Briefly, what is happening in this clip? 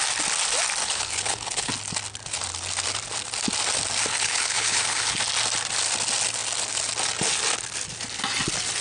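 Knife cutting dragon fruit held in a loose plastic glove, with the glove crinkling and pieces dropping into a steel bowl: a steady crinkly hiss broken by many small clicks and taps.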